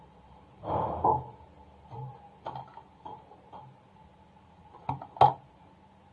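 Handling noises from craft materials being worked by hand: a short rustling noise about half a second in, a few light clicks, and a sharp knock about five seconds in, the loudest sound, over a faint steady hum.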